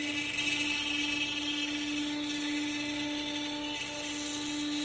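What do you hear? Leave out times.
CNC router spindle running steadily at a high pitch as its bit cuts wood, the cutting noise swelling and easing as the tool moves along its path.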